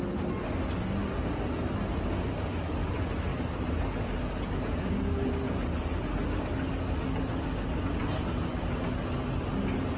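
Steady low rumble and hiss of an escalator running.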